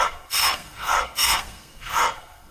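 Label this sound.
keyboard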